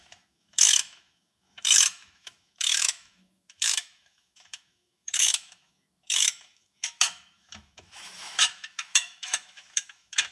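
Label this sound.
ratchet wrench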